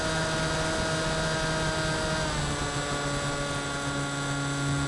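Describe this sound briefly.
Phantom FX61 flying wing's electric motor and pusher propeller running steadily, heard from the camera on board the plane.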